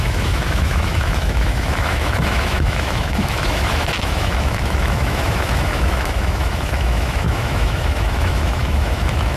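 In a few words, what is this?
engine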